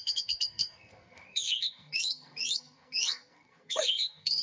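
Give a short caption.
White-rumped shama (murai batu) singing.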